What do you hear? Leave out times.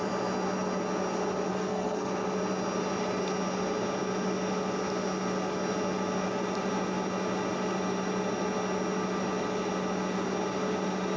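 Steady drone of a Bombardier CRJ200's General Electric CF34 turbofan engines at taxi power, heard inside the cabin: an even rush with a constant low hum that neither rises nor falls.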